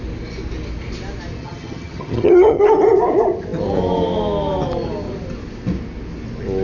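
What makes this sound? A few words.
dog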